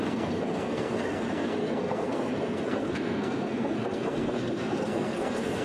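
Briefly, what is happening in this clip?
Double-stack intermodal container cars rolling past close by: a loud, steady rumble and clatter of steel wheels on rail.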